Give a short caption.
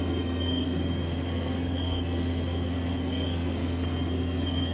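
Cessna 162 Skycatcher's Continental O-200 four-cylinder engine and propeller droning steadily in level cruise, heard from inside the cockpit.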